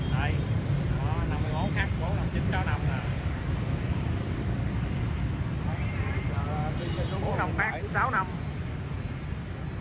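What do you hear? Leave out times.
Steady low rumble of busy city road traffic, with motorbikes and cars passing close by, and people talking at intervals over it.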